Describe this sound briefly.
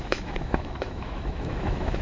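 Strong wind buffeting the tent and rumbling on the microphone, with a few sharp clicks and taps of handling in the vestibule.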